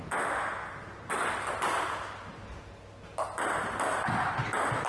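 Table tennis ball hit back and forth with paddles and bouncing on the table: sharp clicks, each ringing briefly in a large hall. A few widely spaced strokes come first, then the hits come quickly from about four seconds in.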